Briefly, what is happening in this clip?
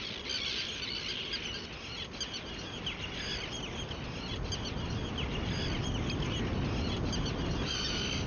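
A seabird colony calling: many short squawks and chirps overlapping.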